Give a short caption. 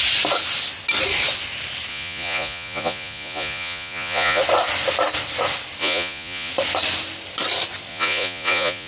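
Metal wok spatula scraping and clanking against a steel wok as noodles, chicken, tofu and broccoli are stir-fried, with the food sizzling underneath.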